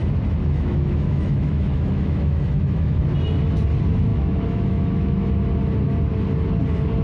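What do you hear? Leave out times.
Scania K310IB bus diesel engine heard from inside the cabin, running steadily as the bus pulls away and drives, its note shifting as it accelerates. A few short horn toots cut in along the way.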